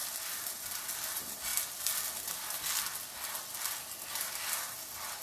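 Scallion pancake sizzling in oil in a nonstick frying pan, with a spatula rubbing across it in repeated strokes, a couple a second, as the pancake is turned in the pan.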